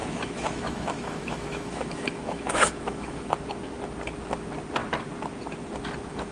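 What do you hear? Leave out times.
Close-miked chewing with the mouth closed: irregular wet clicks and crunches of food being chewed.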